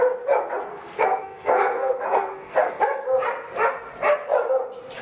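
Dog barking over and over, about two to three barks a second.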